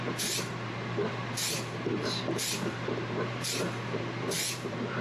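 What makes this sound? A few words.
spray bottle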